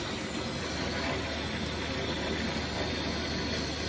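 HPSM 6-foot lathe running, its tool turning a steel shaft: a steady machine hum with the even hiss of the cut.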